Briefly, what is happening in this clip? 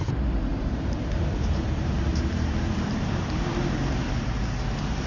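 Steady traffic and road noise heard from a moving bicycle on a city road, with wind rumbling on the microphone.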